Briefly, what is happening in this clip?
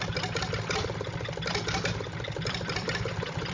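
Mitsubishi L3E three-cylinder diesel engine running on test after a full tune-up, revved briefly several times.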